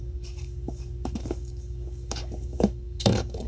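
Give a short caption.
Light clicks and rustling.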